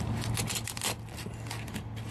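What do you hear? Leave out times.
Rustling, scraping and small clicks of a nylon webbing belt being handled as items are pushed and squeezed into its pockets, over a steady low hum.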